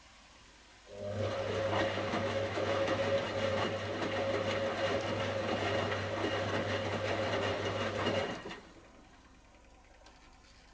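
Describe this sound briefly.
1985 Indesit 822 front-loading washing machine on its wash tumble.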